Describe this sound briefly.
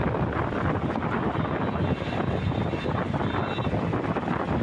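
Heavy wind on the microphone of a moving vehicle, mixed with road noise.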